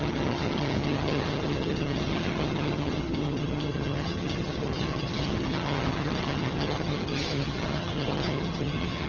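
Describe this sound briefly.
A freight train rolling past. The EMD SD40-2 diesel locomotive's engine runs loud as it goes by, and the freight cars' wheels clatter over the rail joints.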